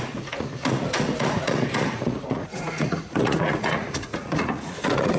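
Repeated metal knocks and hammer blows, several a second and irregular, as the stuck factory rear shock and spring unit of a 2006 Dodge Viper is worked loose from its mounts.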